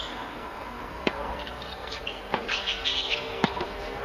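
Tennis ball struck by rackets and bouncing on a hard court during a rally: a few sharp knocks about a second apart, with high chirping in the background.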